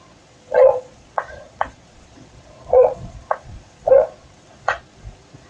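Dogs barking in short, separate barks, about seven of them, the loudest about a half, two and a half and three and a half seconds in.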